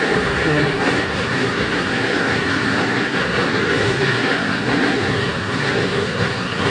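Classic Range Rover's engine running steadily as the vehicle is winched slowly forward through deep mud, with a steady high whine over it.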